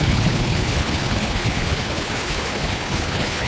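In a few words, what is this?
rain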